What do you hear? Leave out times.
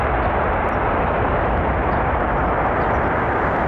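Boeing 747-400ER's four turbofan engines landing: a steady jet roar with a high whine that slides down in pitch. The roar swells after touchdown, in the way of engines spooling up in reverse thrust for the rollout.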